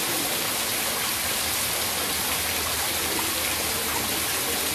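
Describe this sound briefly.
Thin streams of water falling like rain from above, splashing steadily onto rocks and into a garden pond.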